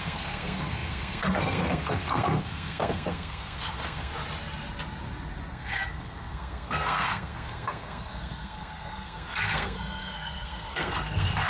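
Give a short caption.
Fireman's coal shovel scraping and clattering as coal is fired into a steam locomotive's firebox: irregular sharp scrapes and knocks, over the engine's steady low rumble and hiss.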